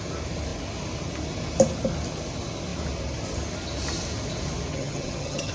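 Wooden spoon stirring thick, simmering milk cream in a non-stick frying pan, with sharp utensil knocks against the pan twice about one and a half seconds in and twice near the end, over a steady low hum.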